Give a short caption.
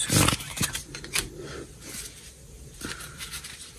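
Basketball trading cards being handled, faint rustles and clicks of cards sliding against each other and against the table.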